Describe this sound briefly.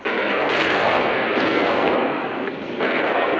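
Heavy gunfire in a film shootout: shot after shot in rapid, near-continuous succession.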